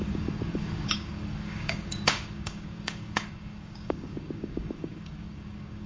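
Hand tools working on an electric motor's end cover: a few sharp knocks and metal clinks, with mallet taps in the middle, and two short runs of quick light ticking, over a steady low hum.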